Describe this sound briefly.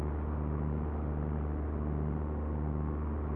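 Cabin drone of a Super Decathlon's four-cylinder Lycoming engine and propeller in flight, steady, under a wide hiss of airflow.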